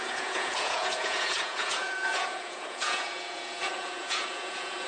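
Rice cake popping machine running: a steady motor hum with sharp pops and clacks every second or so as its heated molds work through a popping cycle.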